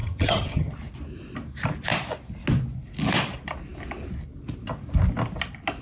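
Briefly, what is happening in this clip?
Irregular knocks and clatter of kitchen work, with a couple of duller thumps.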